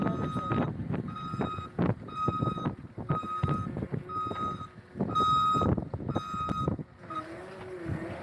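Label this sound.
backup alarm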